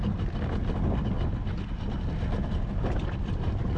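Steady low rumble of a motorboat under way, with wind buffeting the microphone.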